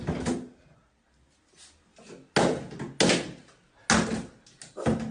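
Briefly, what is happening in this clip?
Plastic toiletry bottles knocked off a bathtub rim, falling into the tub one after another.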